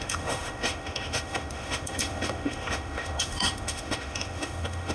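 Close-miked chewing of a mouthful of greens and noodles: a run of small wet mouth clicks, with one sharper click about three and a half seconds in.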